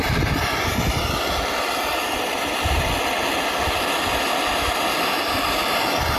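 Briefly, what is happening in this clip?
Handheld gas soldering torch burning steadily, its flame playing on a copper-and-brass union fitting to heat it for soldering.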